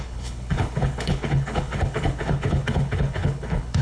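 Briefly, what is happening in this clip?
Oysters being shaken in fish-fry breading inside a lidded plastic breading container with a strainer insert.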